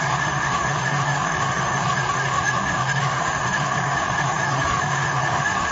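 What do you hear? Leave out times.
Motorcycle engine idling steadily at a constant pitch, loud and close.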